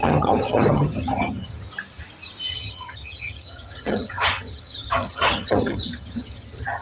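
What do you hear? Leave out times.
Birds chirping over a steady high chirring.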